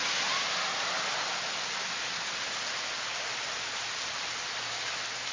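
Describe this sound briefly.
Steady rain falling, with rainwater running and splashing down rocks and over the ground: storm runoff during a flood.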